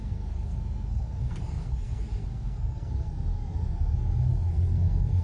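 Steady low engine and road rumble inside a moving car, growing a little louder about four seconds in.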